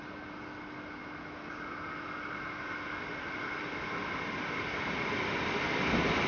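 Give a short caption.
Adelaide Metro 4000-class electric multiple unit approaching and running through the station without stopping. Its wheel and rail noise grows steadily louder.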